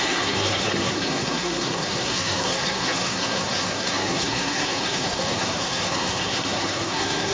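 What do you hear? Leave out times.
Hydraulic power unit of a horizontal scrap-metal baler running with a steady hum and whine while its ram pushes a compressed bale out of the discharge opening.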